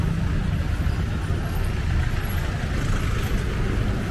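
Steady city street traffic noise: a low, continuous rumble of passing vehicles.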